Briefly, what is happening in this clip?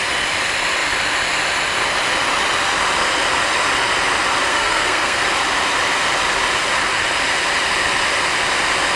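Handheld gas torch burning with a steady hiss, its flame held on a pump motor's shaft sleeve to heat it and soften the Loctite that holds the sleeve on the shaft.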